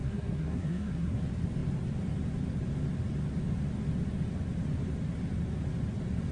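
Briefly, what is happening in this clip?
Steady, loud, low rushing rumble of air from a strong fan or air-conditioning blower.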